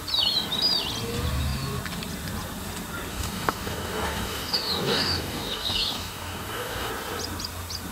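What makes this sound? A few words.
bird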